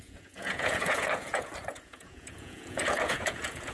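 Wrecked camper trailer being dragged by chains over the ground, its walls and wooden framing crunching and scraping, over a low engine rumble. The crunching starts about half a second in, drops off around two seconds, and picks up again about three seconds in.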